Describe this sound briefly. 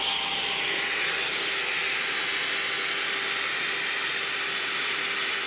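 Electric snowblower running steadily.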